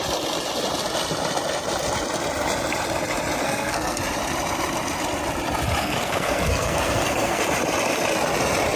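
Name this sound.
gushing water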